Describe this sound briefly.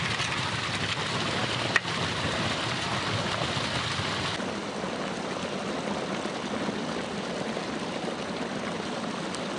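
A spade chopping and scraping into wet soil at an irrigation ditch bank, with clods and mud splashing into the water.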